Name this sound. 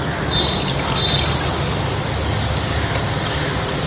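pouring liquid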